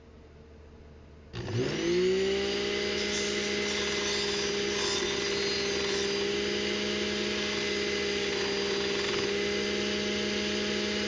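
Blender motor driving a sanding disc switches on about one and a half seconds in, its whine rising quickly to a steady pitch and then running steadily. Scratchy sanding comes and goes over the motor as a wooden spoon's bowl is worked lightly against the spinning disc.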